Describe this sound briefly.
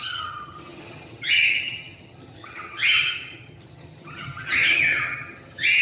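Cockatiels calling.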